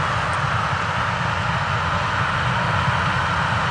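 New Holland CX combine harvester with a Geringhoff corn header running steadily while harvesting standing maize: an even machine noise with a low rumble underneath.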